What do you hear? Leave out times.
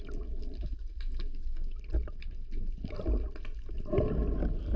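Muffled underwater water noise: a steady low rumble with gurgling and scattered short clicks and knocks.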